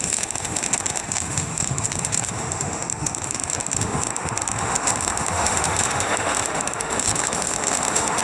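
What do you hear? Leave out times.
Bicycle riding along the pavement: the bike's parts and the camera mount rattle, with steady wind on the microphone.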